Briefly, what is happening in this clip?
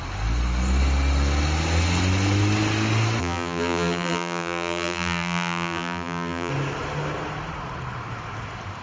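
2011 Mini Cooper S's turbocharged 1.6-litre four-cylinder engine revved through a Magnaflow aftermarket exhaust.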